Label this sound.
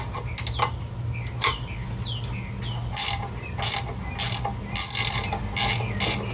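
ratcheting wrench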